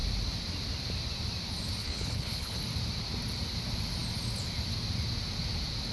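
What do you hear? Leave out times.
Outdoor background: a steady high-pitched drone, typical of insects, over a low rumble.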